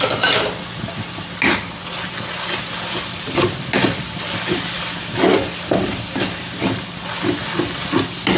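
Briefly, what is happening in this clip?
A utensil stirring and tossing pasta in a sizzling pan.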